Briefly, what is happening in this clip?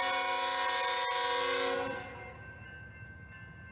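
Air horn of an approaching BNSF freight train's lead locomotive sounding the grade-crossing signal: two long blasts, a short one.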